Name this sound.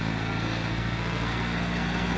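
tractor engine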